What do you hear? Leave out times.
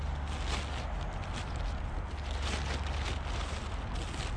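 Blue plastic tarp rustling and crinkling in repeated short bursts as it is handled, over a steady heavy low rumble.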